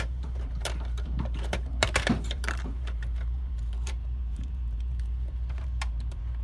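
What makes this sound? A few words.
spray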